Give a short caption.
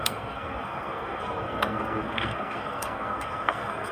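A few short, sharp metallic clicks from hands working on the fuel injection lines of a stopped Kubota D950 diesel engine, over a steady background hum.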